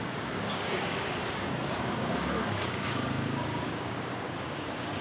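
Roadside traffic noise, steady, with a motor vehicle's low rumble swelling and fading around the middle.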